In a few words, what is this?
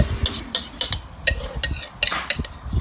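spoon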